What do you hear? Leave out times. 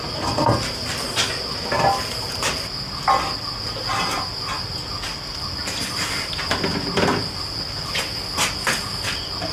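A steady, high-pitched insect trill, with scattered knocks and clatters over it.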